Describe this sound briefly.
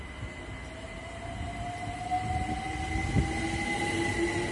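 London Overground Class 378 electric multiple unit arriving at the platform and slowing, with a low rumble of wheels on rail under a steady high electric tone and a whine that rises slowly in pitch.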